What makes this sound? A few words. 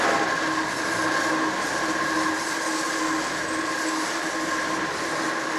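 soundtrack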